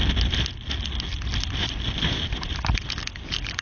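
Gale-force storm wind buffeting the microphone in a heavy low rumble, with a steady crackle of sharp ticks from driven rain hitting it. The sound fades out near the end.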